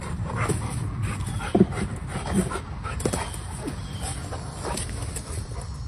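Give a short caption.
A dog making short, irregular sounds close by.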